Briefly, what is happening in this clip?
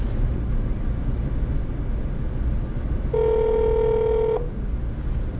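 Outgoing phone call ringing on a smartphone's speakerphone.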